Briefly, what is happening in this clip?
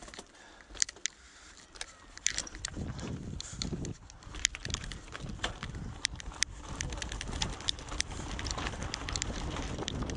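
Mountain bike rolling over loose railway ballast stones: tyres crunching on the gravel and the bike rattling continuously.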